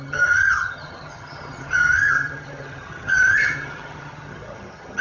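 Asian koel calling: a loud, clear upslurred whistled note of about half a second, repeated four times at intervals of roughly one and a half seconds.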